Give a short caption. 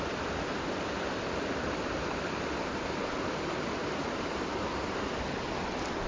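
Mountain trout stream rushing over rocky riffles and a small cascade: a steady, even rush of water, with a few faint clicks now and then.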